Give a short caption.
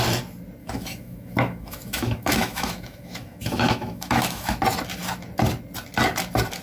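Small plastic hand rake and trowel scraping, stirring and scooping potting mix in plastic pots, with irregular scrapes, rustles and clicks of plastic tool against plastic pot.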